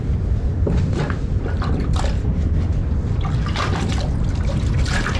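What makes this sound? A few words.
bucket water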